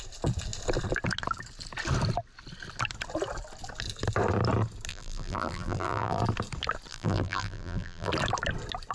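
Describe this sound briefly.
Water gurgling and churning around an underwater camera in its housing, in irregular bursts with a few sharp clicks.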